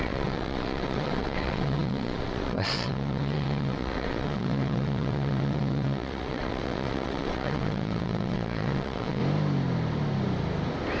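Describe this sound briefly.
Motorcycle engine running and revving unevenly in low gear, its pitch rising and falling, over the steady rush of stream water at a water crossing.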